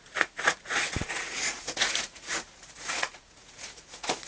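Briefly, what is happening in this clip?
A plastic mailer bag being cut with scissors and pulled off a cardboard box, crinkling and rustling in irregular bursts, with a couple of low bumps as the box is handled.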